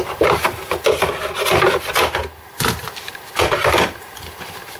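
Hard plastic vacuum accessories, extension tubes and a floor nozzle, knocking and scraping as they are fitted into the insert of a plastic tool case: a run of irregular clatters and rubs.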